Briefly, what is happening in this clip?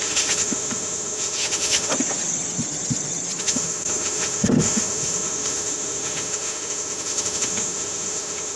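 Gloved hands rummaging and sifting through a pile of sawdust to dig out a metal part, a scratchy rustling with a few knocks.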